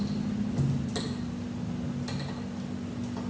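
A few faint, scattered clicks of plastic Lego pieces being handled and pressed onto a model, over a steady low hum.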